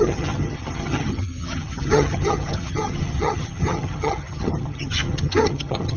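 Puppies whimpering in short, high rising-and-falling yelps, a few a second at the start and then scattered. Brief crackling clicks come about five seconds in.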